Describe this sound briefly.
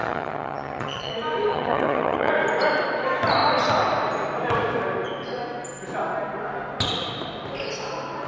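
Basketballs bouncing on a hardwood gym floor during play, mixed with players' voices calling out, in an echoing hall.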